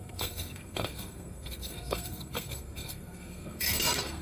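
Handling noise from a potted plant being held and moved: scattered light clicks and taps, and a short louder rustle about four seconds in.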